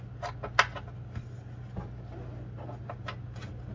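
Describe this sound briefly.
Irregular light metallic clicks and knocks as a hand works the lower bolt into the new serpentine belt tensioner's bottom mount.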